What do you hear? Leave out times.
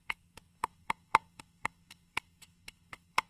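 Pestle pounding chilies in a mortar.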